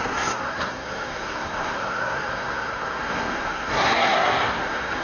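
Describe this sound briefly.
Ramyun noodles boiling in an aluminium pot on a gas burner while being stirred with chopsticks: a steady bubbling and burner hiss.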